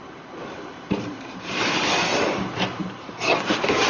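Light handling of small painted wooden nesting dolls on a table: a click about a second in, a stretch of rubbing, then a few light knocks near the end.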